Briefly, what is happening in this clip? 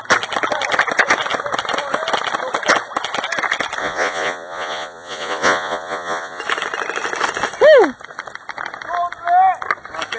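Airsoft game in progress in open grass: a dense, continuous clatter of rapid clicks and rattles from airsoft guns firing and from running players and gear, with scattered distant shouts.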